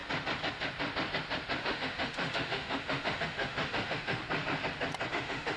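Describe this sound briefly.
Victorian Railways K class 2-8-0 steam locomotive working hard at the head of a passenger train, its exhaust beating in a fast, regular rhythm with steam hiss. The beats grow steadily louder as it approaches.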